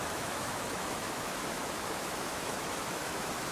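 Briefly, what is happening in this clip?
Rushing water of a small mountain creek tumbling over rocks in riffles and small cascades.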